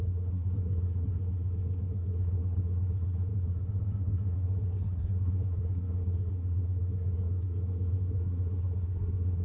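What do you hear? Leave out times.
Motor grader's diesel engine running steadily.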